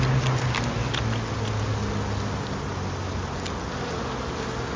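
Honeybees buzzing steadily in a hum from an open hive, with scattered light clicks and knocks as a metal hive tool levers a propolis-stuck frame loose.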